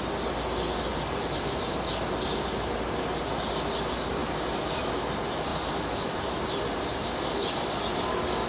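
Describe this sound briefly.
Birds chirping, many short high calls scattered throughout, over a steady background hum of outdoor ambience.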